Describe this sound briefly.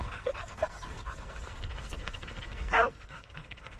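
Dogs panting rapidly and steadily close to the microphone.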